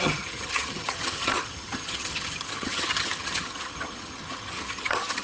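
Plastic wrapping crinkling and tearing as it is pulled off a new air filter, with a few sharp crackles near the start and again near the end.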